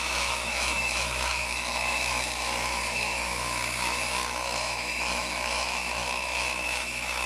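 Electric buffer with a foam pad running steadily against a painted motorcycle fender, polishing the clear coat: an even motor whine that does not change in pitch.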